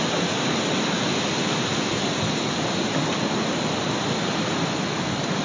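Steady, even outdoor background hiss with no distinct sounds standing out.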